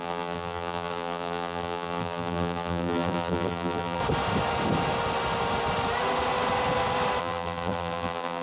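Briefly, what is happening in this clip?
Kira HPC-30V CNC tap-and-drill centre running.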